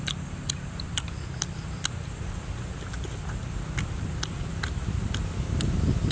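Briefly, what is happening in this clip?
A person chewing grilled stingray with lip smacks: a string of short, sharp wet clicks at irregular intervals.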